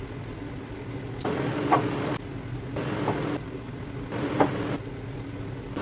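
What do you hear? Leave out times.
A wooden spatula stirring vegetables in a frying pan, making bursts of knocks and scrapes against the pan over a steady low hum.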